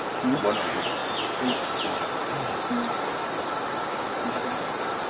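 Steady, shrill insect chorus (crickets or cicadas) in forest, an unbroken high drone, with a few short falling chirps about one to two seconds in.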